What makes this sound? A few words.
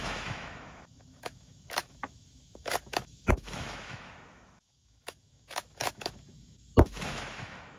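rifle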